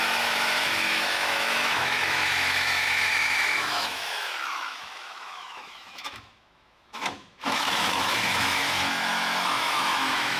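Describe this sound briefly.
Reciprocating saw (Sawzall) cutting through the steel shock tower and inner fender of a car's front end. It runs almost continuously.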